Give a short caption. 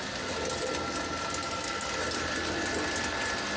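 Electric gearmotor on a Spomasz meat mixer running steadily and driving a roller chain over large sprockets. It gives a low hum and a steady whine, with the chain clicking over the sprocket teeth.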